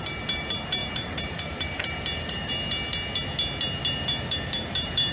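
Railroad grade-crossing warning bell ringing in rapid, even strikes while the crossing gates lower, signalling an approaching train. A low steady hum runs underneath.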